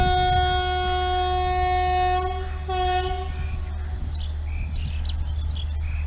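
WAP-4 electric locomotive's horn sounding for departure: one long steady blast that stops about two seconds in, then a short second blast. Birds chirp afterwards over a steady low rumble.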